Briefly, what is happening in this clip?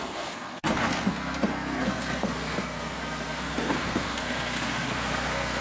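Wind on the microphone with irregular knocks and clatter, like footsteps on planks laid over steel rebar.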